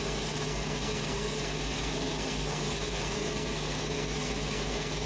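1993 BMW E34's six-cylinder engine idling steadily. The engine has an intermittent misfire that shows up as unburned fuel in the exhaust, suspected on cylinder two.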